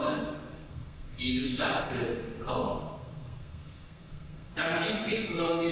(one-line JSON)
{"title": "michelau, church, mass", "date": "2011-08-10 16:06:00", "description": "Inside the church foyer during the sunday morning mass. The Vater unser Prayer.\nMichelau, Kirche, Messe\nIm Kirchenvorraum während der Sonntagsmesse. Das Vater-Unser-Gebet.\nMichelau, église, messe\nA l’intérieur du foyer de l’église durant l’office le dimanche matin. Le Notre-Père.", "latitude": "49.90", "longitude": "6.09", "altitude": "225", "timezone": "Europe/Luxembourg"}